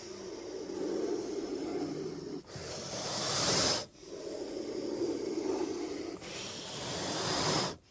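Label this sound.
snake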